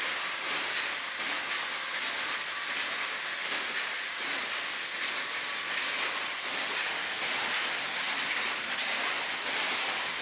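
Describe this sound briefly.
Dense, steady mechanical clatter of power looms running in a weaving shed, with a continuous rapid rattle and no pauses.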